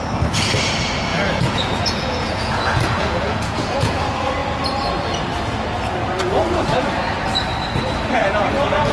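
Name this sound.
ball bounce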